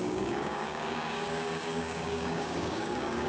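Several racing 131cc automatic scooters running at high revs, their engine pitch climbing as they accelerate out of a corner near the start and again near the end.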